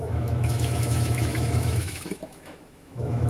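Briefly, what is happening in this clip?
Panasonic 16 kg top-load washing machine agitating a load of clothes in soapy water.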